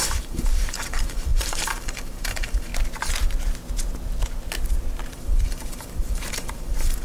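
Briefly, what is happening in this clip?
Paper, card and stickers being handled at a desk.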